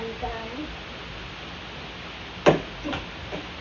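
A child's voice briefly at the start, then a single sharp knock about two and a half seconds in, the loudest sound, followed by two fainter knocks.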